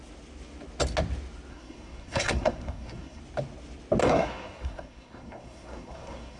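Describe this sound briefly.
Metal clinks and knocks of a steering wheel puller and its bolts being handled and threaded by hand into the steering wheel.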